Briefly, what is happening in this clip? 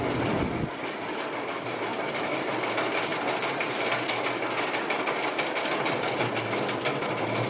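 GCI wooden roller coaster train running over its track: a loud, continuous rumble and clatter of the wheels.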